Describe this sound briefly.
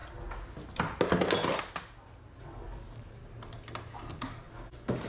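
Clinks, clatters and knocks of metal and plastic milking-system parts being handled and fitted, over a steady low machine hum.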